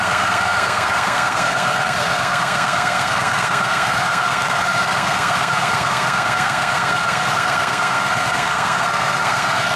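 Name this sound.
motorcycle engine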